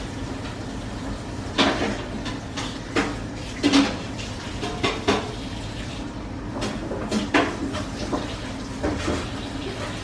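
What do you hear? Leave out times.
A metal baking tin and dishes clattering while being washed up: about a dozen irregular knocks and clinks over a steady background hum.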